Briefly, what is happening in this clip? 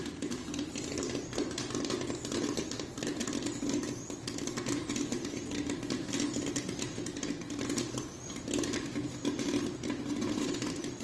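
Electric popcorn machine popping a batch of corn: a dense, rapid crackle of kernels bursting in the kettle, over a steady machine hum.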